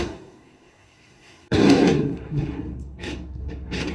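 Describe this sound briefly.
Metal fork and spoon clinking and scraping against a plate of noodles.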